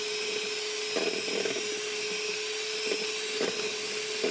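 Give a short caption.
Kenwood electric hand mixer running steadily with a constant hum, its beaters whipping egg whites in a stainless steel bowl as sugar is added gradually for a meringue.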